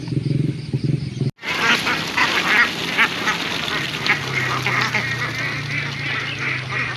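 A large flock of domestic ducks quacking, many calls overlapping in a dense chatter that starts abruptly about a second in. Before that, a low steady hum cuts off.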